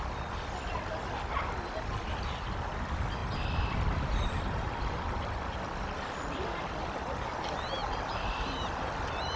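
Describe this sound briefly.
Steady outdoor rumble of wind or distant traffic.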